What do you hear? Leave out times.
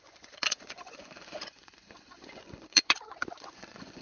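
Irregular sharp metal clinks and knocks, with quieter scraping between them, as a cap puller is fitted to the cast main bearing caps of a Gardner 6LXB diesel engine and the caps are worked loose and lifted out of the crankcase.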